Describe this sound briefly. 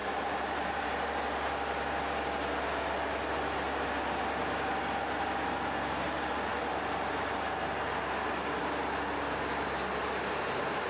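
Diesel engine of a JR Central HC85 hybrid diesel-electric train running at a platform, with steady whining tones.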